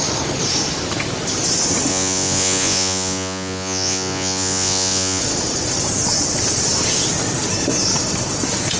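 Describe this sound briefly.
Forest ambience of insects buzzing in a high, steady drone that comes and goes in long stretches.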